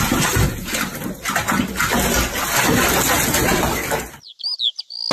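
Water splashing as a cat thrashes and scrambles in a filled bathtub. The splashing stops about three and a half seconds in, and a few short high chirps follow.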